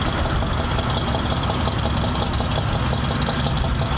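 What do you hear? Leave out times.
Classic pickup truck's engine running at low speed as the truck rolls slowly by, steady throughout.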